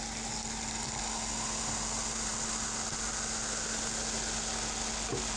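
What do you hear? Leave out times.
Freshly poured cola fizzing in two cups.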